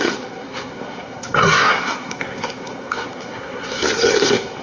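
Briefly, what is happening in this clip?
Close-up eating sounds of a person having sundae gukbap.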